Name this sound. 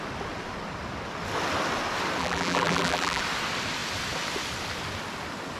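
ocean waves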